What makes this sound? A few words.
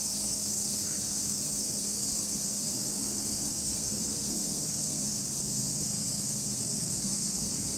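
insects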